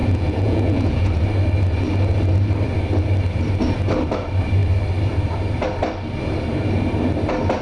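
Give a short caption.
A train running at speed, heard from the driver's cab of an electric locomotive: a steady low hum under the rumble of wheels on rail.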